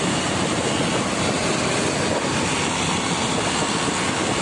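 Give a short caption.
Steady rush of road and wind noise from riding a motorbike along a wet road: wind on the microphone over engine and tyre noise.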